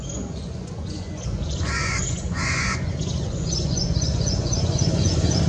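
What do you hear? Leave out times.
Birds calling: a handful of harsh cawing calls in twos and threes, and a smaller bird's rapid high-pitched trills repeating in three runs, over a low background rumble.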